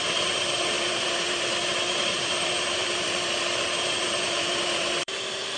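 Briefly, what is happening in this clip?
Electric hand mixer running steadily, its beaters whipping cream in a stainless steel bowl.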